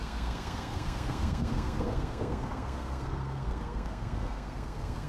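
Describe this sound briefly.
Wind buffeting the microphone over street traffic on a rain-wet street.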